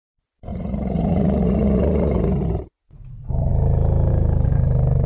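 Angry elephant roaring: two long, loud, low roars. The first starts about half a second in, and the second follows a brief break and runs longer.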